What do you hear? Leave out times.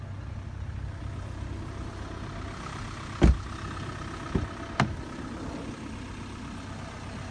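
Steady low hum inside the cabin of a Range Rover Evoque.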